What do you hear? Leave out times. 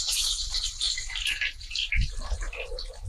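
Ginger, garlic and green chili paste sizzling in hot oil with fried onions as it is stirred with a spatula.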